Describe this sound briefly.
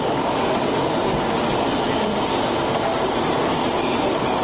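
Stationary steam engines running, among them a walking-beam steam engine with a spinning flywheel, giving a loud, steady mechanical clatter with no single beat standing out.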